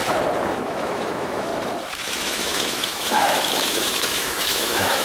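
Skis sliding with a steady hiss over a packed, grooved snow track as a dog tows the skier along, with wind on the microphone.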